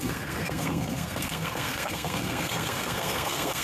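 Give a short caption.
Malamutes wading through shallow, muddy pond water, with continuous sloshing and splashing from their legs.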